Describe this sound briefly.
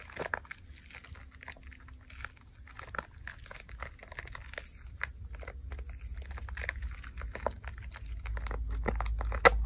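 Wet, thick lather of Pears soap squeezed and kneaded in the hands, the foam squishing and crackling in many small, irregular crackles.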